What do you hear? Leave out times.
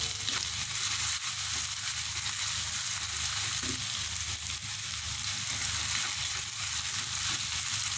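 Chopped garlic, shallots and spring onion sizzling in oil in a wok as they are sautéed until fragrant, stirred with a spatula that scrapes and taps against the pan many times.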